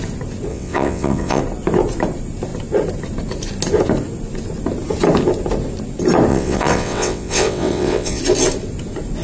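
Handling noise from an ADSS cable anchor clamp, its plastic wedge body, steel wire bail and bracket, worked on a fibre cable: irregular clicks, knocks and rubbing, with a couple of sharper knocks a little past the middle.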